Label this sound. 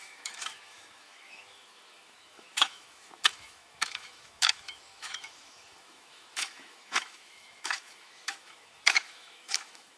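garden hoe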